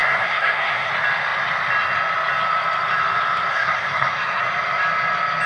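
HO scale Norfolk Southern model diesel locomotives passing, their diesel engine sound running steadily with a steady high whine over it, as covered hopper cars roll by behind them.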